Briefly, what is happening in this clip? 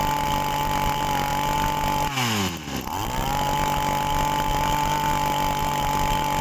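A small two-stroke Echo brush-cutter engine of about 20 cc revving up and held at high throttle, a run-up test of the machine.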